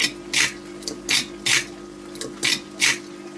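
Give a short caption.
Canon A-1 mirror box mechanism worked by hand.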